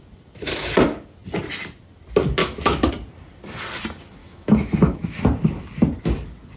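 Irregular knocks, taps and brief swishes of household objects being handled, the loudest knock about a second in and another cluster near the end.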